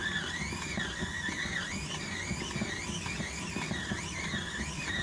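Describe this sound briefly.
Squeaky suspension of a Casdon Hoover Electron 1100 toy washing machine squealing as its drum is turned by hand, a high squeak rising and falling in pitch over and over.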